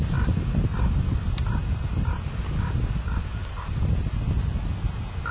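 A series of short, faint chirps, roughly every half second and then one more near the end, from a bird calling, over a steady low rumble.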